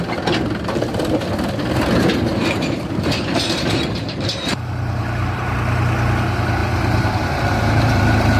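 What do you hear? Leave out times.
Farm tractor diesel engines running while pulling loaded trolleys.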